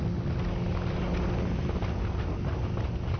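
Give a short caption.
Yamaha R6 sport bike's inline-four engine running at a steady, fairly high speed while riding, with heavy wind buffeting the microphone. The engine pitch holds nearly constant.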